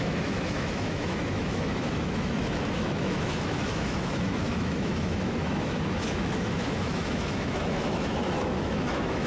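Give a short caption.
A train running on rails, its wheels clattering steadily over the rail joints with a continuous, even running noise.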